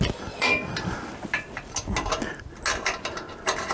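Steel parts of a homemade chainsaw mill's log-lifting arm clinking and clicking as the locking pin and arm are handled against the toothed rack: half a dozen irregular metal clinks, one ringing briefly about half a second in.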